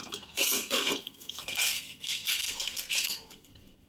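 Metal spoon stirring and scraping a thick semolina mixture around a coated frying pan: a few separate scrapes, the loudest about half a second in, then softer ones, stopping near the end.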